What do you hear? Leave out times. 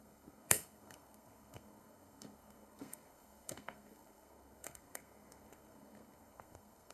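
Plastic K'nex rods and connectors clicking into place as they are fitted together by hand.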